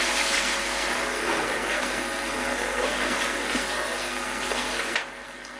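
Steady rushing noise with a hum running through it, with a few faint knocks of kitchen clatter. About five seconds in it drops sharply to a quieter hiss.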